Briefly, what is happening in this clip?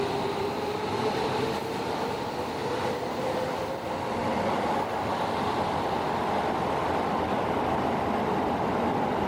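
A Hibiya Line subway train pulling away. The motor whine rises steadily in pitch as the train gathers speed, over continuous rail and running noise.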